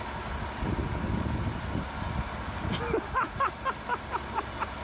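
Diesel engine of a crane truck running steadily, powering the loader crane's hydraulics during a lift. About three seconds in comes a quick run of about nine short high-pitched chirps, about four a second, fading away.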